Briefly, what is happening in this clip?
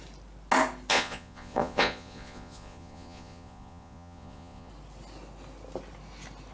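Metal tools clinking and knocking in short separate hits.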